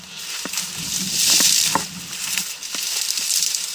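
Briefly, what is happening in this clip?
Leaves and twigs rustling and scraping close against the camera as someone pushes through dense brush, with small snaps.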